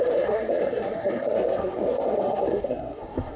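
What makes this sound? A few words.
scuba bubbles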